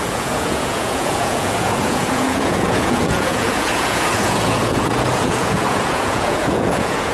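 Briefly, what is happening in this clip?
Wind rushing over the microphone above a steady street background.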